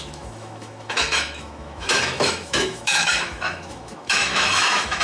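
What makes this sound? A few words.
dishes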